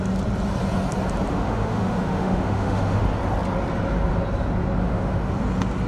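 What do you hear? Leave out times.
Road traffic: cars and a lorry passing one after another on a busy road, over a steady rumble of traffic. Several vehicles swell up and fade away as they go by.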